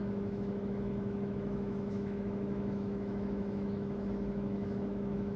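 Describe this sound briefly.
Steady electrical-sounding hum with two constant tones, low and an octave above, over room noise; a few faint, brief scratches of a marker on a whiteboard come through now and then.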